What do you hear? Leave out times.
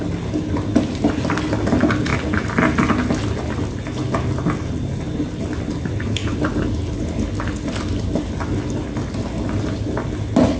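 A pot of fish soup simmering with a steady low bubbling, while a ladle stirs through the broth and scrapes the pot with small clinks.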